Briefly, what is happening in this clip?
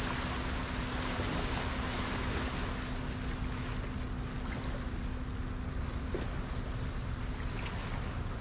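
Low, steady rumble of ship and tugboat engines with wind noise on the microphone.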